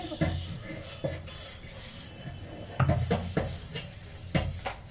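Crushed vegetables being scooped by hand from a wooden chopping board into a plastic bowl: scattered soft knocks and rustles of hands, food, bowl and board, with a cluster of knocks about three seconds in.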